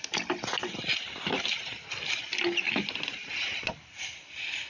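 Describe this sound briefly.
Hand sickles cutting through dry, ripe rice stalks: irregular crisp rustling and crunching of straw, broken by sharp snaps as bunches are sheared off.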